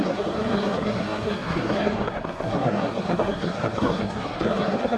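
Talaria XXX electric dirt bike spinning a tight donut, its motor driving the rear tyre as it skids round in a circle.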